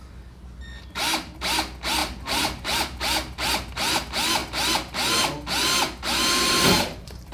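Power drill triggered in quick short bursts, about three a second, the motor's whine rising and dropping with each squeeze, then held on for about a second near the end.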